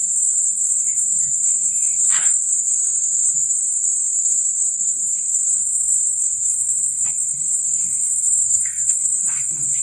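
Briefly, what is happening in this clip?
Continuous high-pitched insect chirring, steady throughout, with a few soft knocks and rustles.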